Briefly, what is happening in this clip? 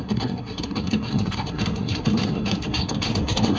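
Sailboat anchor windlass hauling in chain: a steady mechanical whir with rapid, irregular clicking of chain links over the gypsy.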